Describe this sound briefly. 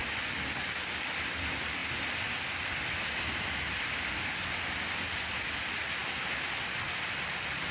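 Steady rain falling on banana plants: an even hiss of rain with scattered sharper drop hits on the leaves.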